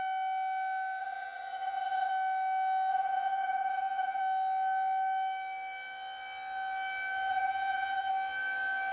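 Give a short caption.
Federal Signal 2001-130 AC-powered rotating outdoor warning siren sounding a steady, unwavering tone. The loudness swells and fades as the horn turns toward and away.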